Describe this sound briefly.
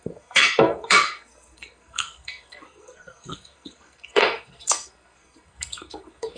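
Mouth sounds of eating beef ribs and rice by hand: wet lip smacks, sucking and chewing, coming as scattered short smacks and clicks.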